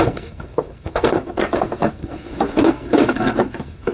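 Hard plastic refrigerator ice bin being handled: a run of irregular clicks and knocks as the cover's tabs are pushed in to lock and the bin is turned over, with a brief rustle midway.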